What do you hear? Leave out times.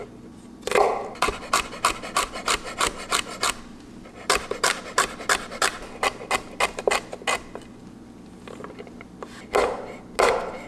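Chef's knife chopping vegetables on a wooden cutting board.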